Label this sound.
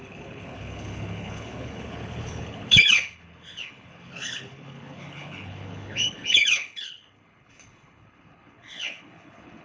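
parakeet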